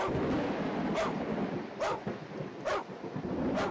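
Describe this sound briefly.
Thunderstorm.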